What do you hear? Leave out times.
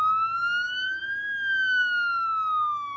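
New Zealand fire engine siren on a slow wail.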